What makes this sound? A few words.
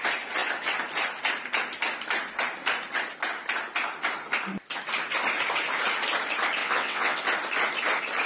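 clapping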